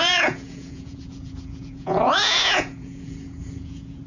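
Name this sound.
cat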